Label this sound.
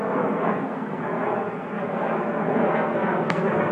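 basketball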